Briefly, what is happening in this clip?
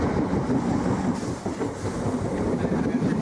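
Class 313 electric multiple-unit train moving past at close range, its wheels clattering over the rail joints along with steady running noise.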